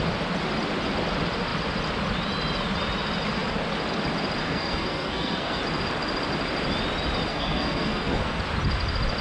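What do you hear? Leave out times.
A fish thrashing in a landing net at the water's surface.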